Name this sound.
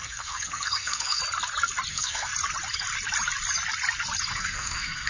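hiss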